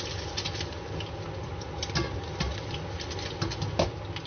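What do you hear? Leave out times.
An egg frying in hot oil in a wok, sizzling and crackling steadily, with a few sharper clicks.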